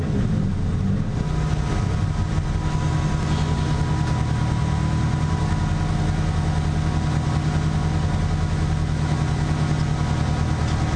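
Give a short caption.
Competition car's engine idling, heard from inside the caged cabin.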